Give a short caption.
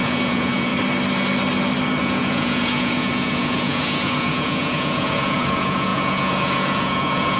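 Biomass wood sawdust pellet mill and its feed conveyors running, a loud, steady industrial drone with a constant low hum as the mill presses sawdust into pellets.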